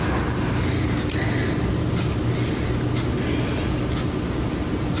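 Small clicks and taps from hands working glitter tape onto a plastic light switch cover, the sharpest about a second in, over a steady low hum.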